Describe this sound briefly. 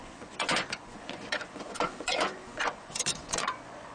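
Irregular clicks, knocks and light rattles from a wind-up gramophone's shellac record and parts being handled.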